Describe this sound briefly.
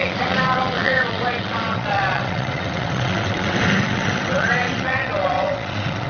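Pro Stock pulling tractor's diesel engine at full throttle hauling the weight sled: a loud, steady drone with a high whine that falls slowly in pitch.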